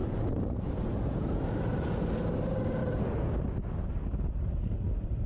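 Jet ski running at speed across the water, with wind buffeting the microphone and spray rushing past the hull. A faint engine tone holds steady for a second or two partway through.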